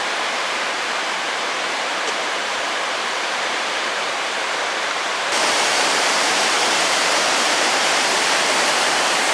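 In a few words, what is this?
waterfall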